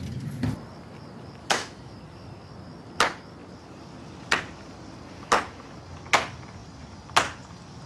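A single person's slow clap: seven loud, separate hand claps that start about a second and a half apart and come gradually closer together.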